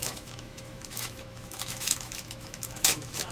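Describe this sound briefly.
Foil trading-card pack wrapper and cards crinkling and rustling in the hands.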